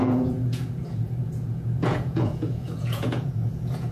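Kitchen utensils and a plastic Nutribullet cup knocking and clunking as cooked hot pepper sauce is put into the cup. The first knock, right at the start, is the loudest and rings briefly; a few softer clunks follow. A steady low hum runs underneath.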